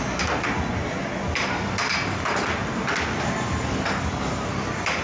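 Air hockey puck clacking off the plastic mallets and the rails of a Dynamo Fire Storm air hockey table in a fast rally: about a dozen sharp, irregular hits, over steady background noise.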